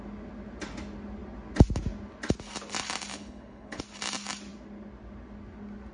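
MIG welder tack-welding thin old sheet steel: four short bursts of crackling arc, the second opening with a sharp pop, over a steady low hum.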